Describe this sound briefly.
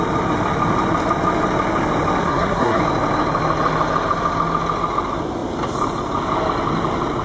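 Motor vehicle engines running steadily, heard from inside a car.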